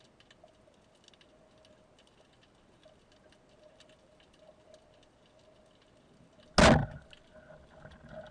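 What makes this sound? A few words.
speargun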